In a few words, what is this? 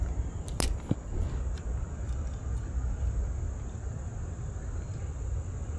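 rumble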